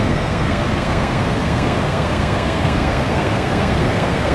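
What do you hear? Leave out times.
Mountain waterfall cascading down granite boulders into pools, a steady, even rush of falling water.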